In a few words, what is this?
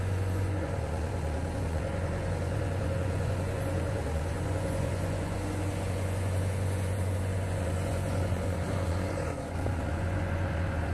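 excavator engine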